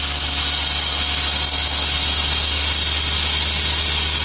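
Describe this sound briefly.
Diesel engine of an Ingersoll Rand P185 portable air compressor running steadily, a constant low drone with a hiss above it.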